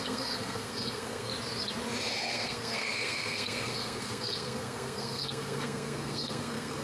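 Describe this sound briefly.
Honey bees from a disturbed colony buzzing as a dense, steady hum.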